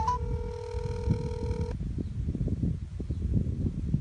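Phone on speakerphone sounding a few quick rising beeps and then one long steady tone of about a second and a half, a call tone as a call is placed back. A low rumble runs underneath.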